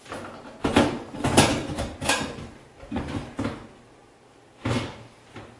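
Electric cooktop being lowered into a granite countertop cutout and pressed into place: a run of clunks and knocks for about three seconds, then one more thump about five seconds in.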